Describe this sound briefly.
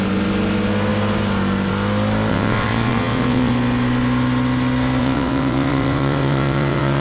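Race motorcycle engine heard from on board at full throttle on a circuit.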